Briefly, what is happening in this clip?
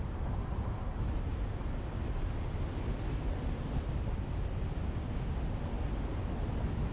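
A car driving, heard through a car-mounted camera: a steady low rumble of wind on the microphone mixed with road noise.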